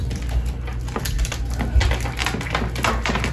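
Twinkly light string being handled: scattered small clicks and rustles of wire and plastic bulbs as a bulb is worked into a hole in a plastic candy cane prop, over a low steady hum.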